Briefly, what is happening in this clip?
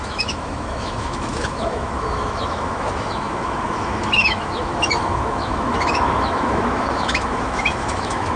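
Young hen canaries in a wire flight cage giving short, scattered chirps and call notes, with wing flutters and sharp taps as they hop and fly between perches.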